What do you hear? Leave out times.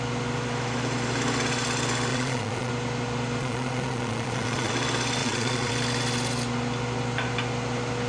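Wood lathe motor humming as it comes up to speed.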